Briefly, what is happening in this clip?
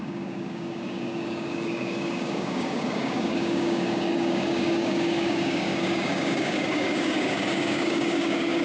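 Semi-truck diesel engine running with a steady droning hum as the tractor-trailer moves across the lot.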